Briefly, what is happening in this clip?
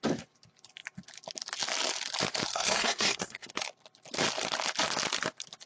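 Foil hockey card packs and their box being handled by hand: wrappers crinkling and tearing in irregular bursts of rustling.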